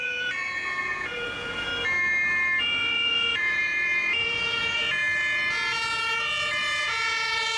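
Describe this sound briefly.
Several German two-tone emergency-vehicle sirens (Martinshorn) sounding together, each stepping back and forth between a high and a low note, out of step with one another.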